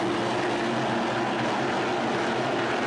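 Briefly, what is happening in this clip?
A field of NASCAR Whelen Modified race cars running at racing speed, their V8 engines making a steady, continuous din.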